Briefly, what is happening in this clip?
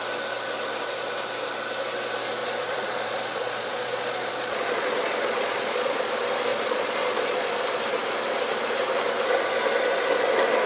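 Horizontal metal-cutting bandsaw running, its blade sawing through a steel grade 8 bolt bar with a steady motor hum and cutting noise.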